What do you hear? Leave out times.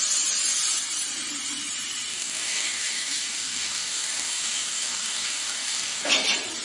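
Bodor laser tube cutting machine bevel-cutting a square steel tube: a steady hiss from the cutting head's gas jet and the cut, over a faint machine hum.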